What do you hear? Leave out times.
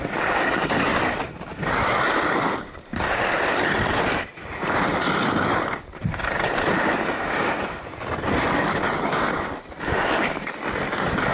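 Ski edges scraping over icy, hard mogul snow through a series of turns: a long steady scrape.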